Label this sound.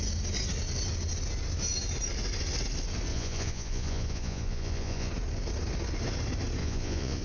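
freight train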